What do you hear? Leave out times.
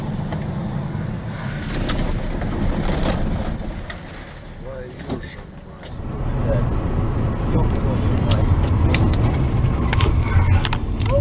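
Dashcam audio from inside a moving car: engine and road noise.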